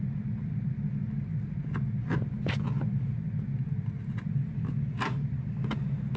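Knife cutting apple on a plastic tray: scattered sharp clicks and taps, the loudest about five seconds in, over a steady low hum.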